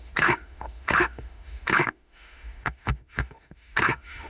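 A climber's heavy breathing close to the microphone: hard, noisy exhalations about every three-quarters of a second from exertion on the climb. A few sharp knocks fall in a quick cluster in the middle.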